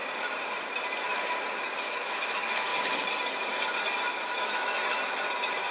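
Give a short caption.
Railway turntable rotating under the weight of an EF81 electric locomotive: a steady mechanical whirring and grinding from the turntable's drive and running gear.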